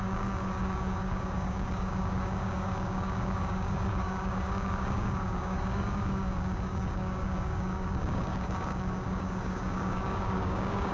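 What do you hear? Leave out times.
Walkera QR X350 Pro quadcopter's brushless motors and propellers running steadily in flight, picked up close by its onboard camera as a loud hum of several steady tones over a low rumble.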